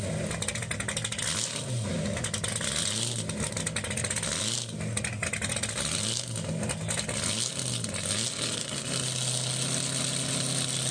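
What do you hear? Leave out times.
Blown 509 cubic-inch V8 of a 1970 Chevrolet Nova pro street car, topped by a 14-71 supercharger on a tunnel ram, running loud and being revved in short blips again and again as the car moves off.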